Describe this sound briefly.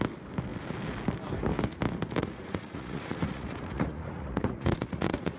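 Many fireworks going off at once: a continuous barrage of overlapping bangs and crackles.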